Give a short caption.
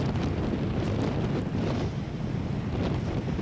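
Wind buffeting the microphone on an open chairlift ride, a steady low rumble.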